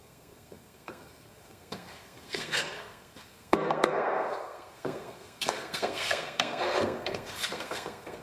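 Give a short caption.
A socket ratchet clicking, with metal tool knocks, as a flash hider is cranked tight onto an AK's muzzle threads. Scattered clicks come first.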